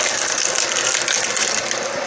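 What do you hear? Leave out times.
Firewood processing machinery running with a steady hum, broken by a few sharp cracks and knocks and two bursts of hissing.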